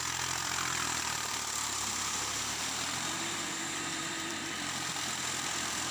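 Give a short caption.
Diesel farm tractor engine running as it pulls a rotary tiller through flooded paddy mud, its note dropping and rising again several times.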